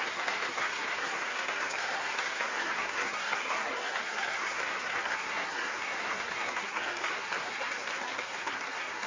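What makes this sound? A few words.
crowd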